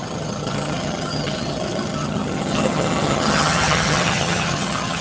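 A motor vehicle's engine running and passing close by, getting louder towards the middle with a rush of tyre hiss, then its pitch dropping as it moves away.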